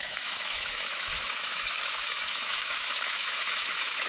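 Water jetting under pressure from an opened ball valve on a PVC penstock drain and spattering onto wet leaves: a steady hissing rush. It is the lower penstock pipe, still full of water, being drained.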